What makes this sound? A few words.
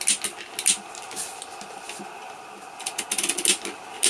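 mechanical calculator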